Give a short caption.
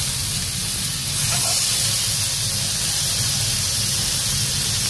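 Pork belly slices sizzling on a hot ridged grill pan.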